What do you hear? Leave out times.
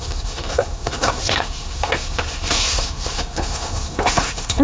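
A kraft-paper envelope being opened carefully by hand, with paper rustling and sliding.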